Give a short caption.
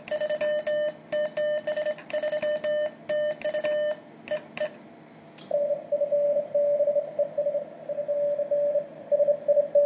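Morse code sent on a brass bug (semi-automatic telegraph key), heard as a keyed sidetone beep of about 600 Hz with sharp clicks on each element.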